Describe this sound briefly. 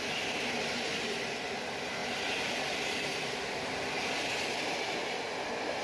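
Electric-hauled passenger train running past on the rails. The wheels clatter over the rail joints in a regular rhythm.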